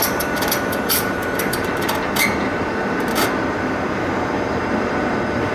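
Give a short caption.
Car ferry's engines and deck machinery running steadily on the open car deck during departure.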